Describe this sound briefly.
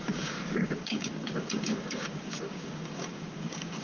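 Scattered faint clicks and taps of the ignition key and switch being worked in a Nissan 240SX; the engine does not crank, because the battery is dead.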